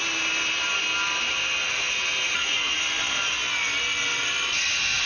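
Circular saw cutting through a sheet of plywood, its steady whine dipping slightly in pitch a couple of times as the blade works through the cut.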